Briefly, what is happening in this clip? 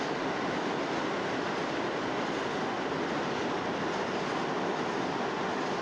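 New York City subway train running past on the station's far tracks, steel wheels on rail.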